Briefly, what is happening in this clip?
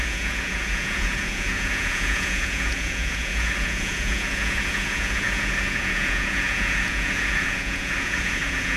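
Snowmobile engine running under way.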